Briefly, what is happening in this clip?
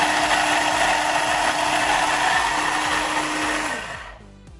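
Electric mini food chopper running, its blades grinding walnuts into crumbs with a steady motor hum.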